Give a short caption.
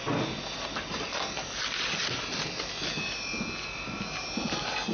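Cardboard and paper rustling and crinkling as they are handled, with light scrapes and knocks in the ash of a forge hearth.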